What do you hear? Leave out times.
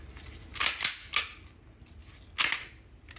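Glock 17 slide clacking against the pistol's frame as it is fitted onto the frame rails: a series of sharp, short metal-on-polymer clicks and clacks at irregular intervals.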